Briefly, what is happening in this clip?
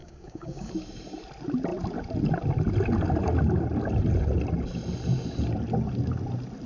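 Scuba diver breathing through a regulator underwater.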